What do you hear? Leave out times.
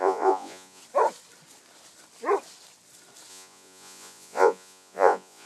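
Hunting dog barking: about ten short single barks at uneven intervals, some coming in quick pairs, while it works its nose into a hole at the base of a bush.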